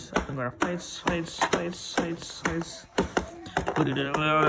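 Sharp, evenly spaced taps or clicks, about two a second, with a voice briefly sounding near the end.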